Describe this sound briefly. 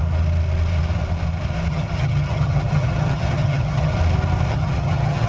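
Kitfox light aircraft's piston engine and propeller running steadily in flight, an even low drone, with air rushing past the outside-mounted camera.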